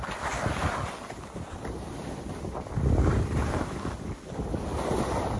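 Wind buffeting the microphone during a downhill ski run, with skis hissing and scraping over packed snow in surges as the skier turns, loudest about two and a half seconds in.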